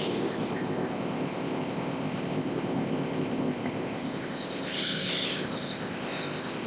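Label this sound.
catbird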